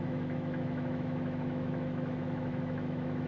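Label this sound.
microwave oven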